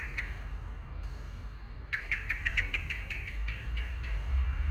Südostviertel, Essen, Deutschland - essen, blackbird, traffic and bells
An der Auferstehungskirche. Eine Amsel kommt aus dem Gebüsch und schirpt. Verkehr passiert die Strasse. Die Stundenglocke der Kirche.
At The Auferstehungs Church. A blackbirb coming out of a bush chirps constantly. The passing street traffic. The hour bell of the church.
Projekt - Stadtklang//: Hörorte - topographic field recordings and social ambiences
Essen, Germany